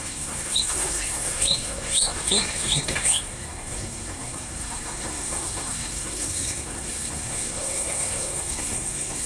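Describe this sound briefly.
Guinea pig squeaking.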